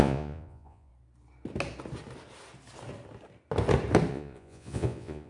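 A sharp thunk just after the start, then rustling and knocking as cardboard shoe boxes and plastic shoes are handled and moved.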